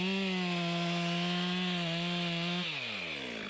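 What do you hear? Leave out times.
Stihl two-stroke chainsaw revved up and down in a series of quick throttle blips.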